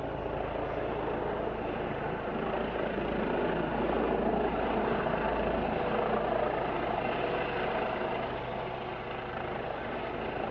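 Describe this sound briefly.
Medical helicopter running steadily as it approaches to land, its rotor and engine making a continuous loud sound that builds a little toward the later part.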